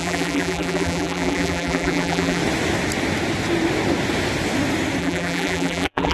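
Steady noise of choppy sea waves washing against a seawall. The sound cuts out for a split second near the end.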